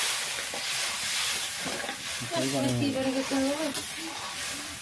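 Metal spoon stirring fish curry gravy in a steel kadai, the gravy sizzling. Two sharp clinks of spoon on pan, about four seconds in and near the end.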